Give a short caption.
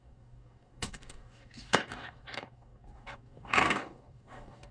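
Plastic clicks and scrapes of a USB-C cable and a small board's wired connectors being handled on a tabletop.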